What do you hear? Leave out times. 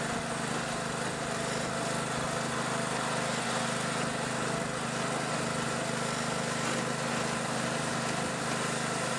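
Ride-on miniature railway train running along the track: a steady mechanical drone from the train in motion.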